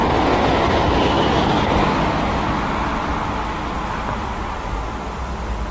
mainz-gonsenheim, weserstraße: garten - the city, the country & me: garden
cars passing over bumps
the city, the country & me: october 15, 2010